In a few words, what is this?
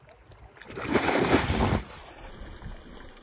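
water splash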